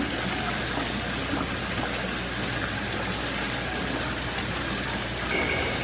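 Water running and trickling steadily in a shrimp-fishing pond, an even watery hiss. A short click sounds about five seconds in.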